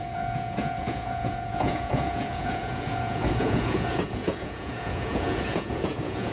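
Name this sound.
train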